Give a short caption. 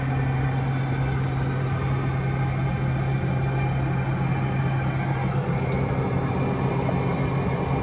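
Cabin noise of a Piper Meridian in cruise flight: its Pratt & Whitney PT6A turboprop and propeller making a loud, steady drone with a deep constant hum.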